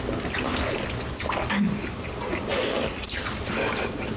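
Close-up eating sounds: chewing with small scattered clicks of a spoon and chopsticks against a plate.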